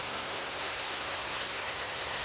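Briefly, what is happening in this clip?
Steady rain falling: an even hiss dotted with the fine ticks of single drops.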